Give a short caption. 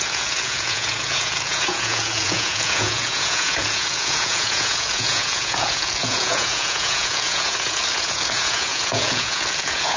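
Marinated chicken pieces frying in hot oil in a pan: a steady sizzle, with scattered clicks and scrapes of a spatula stirring them.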